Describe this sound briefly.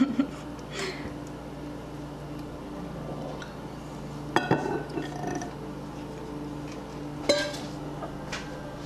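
A few short clinks and knocks of a metal saucepan and bowls against a ceramic mixing bowl as cake batter is poured and stirred, over a steady low hum.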